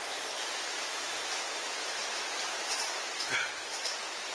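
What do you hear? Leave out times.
The Colorado River rushing steadily below a footbridge: an even wash of water noise with no let-up. A few faint clicks sit on top of it.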